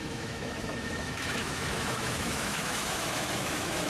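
Steady, loud rushing noise with no clear tone, a little louder from about one and a half seconds in.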